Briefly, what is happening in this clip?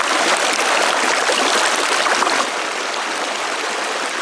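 Shallow mountain stream running over rocks, a steady rushing babble.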